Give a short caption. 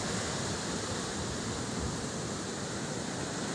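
Sea waves breaking and washing up a sandy beach in a continuous rush of surf.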